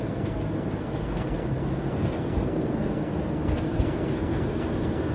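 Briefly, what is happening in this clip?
Cab noise of a Fiat Ducato-based motorhome driving at motorway speed: a steady drone of the diesel engine and tyres on the road, with a low hum that wavers slightly in pitch.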